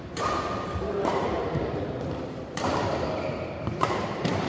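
Badminton racket striking a shuttlecock: a single sharp hit about four seconds in, against a steady rush of background hall noise.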